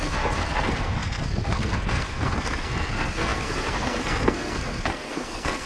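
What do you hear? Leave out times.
Mountain bike descending a rough dirt trail at speed: wind rushing over the microphone, tyres rolling over dirt, and the bike rattling and clattering over bumps. The noise swells and dips.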